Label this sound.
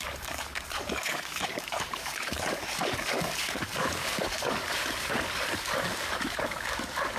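horse hooves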